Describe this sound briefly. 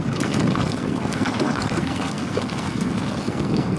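Flowing river water.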